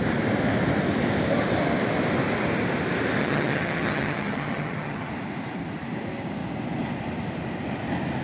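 Ocean surf breaking and washing up a sandy beach: a steady rushing wash that swells and eases with the waves.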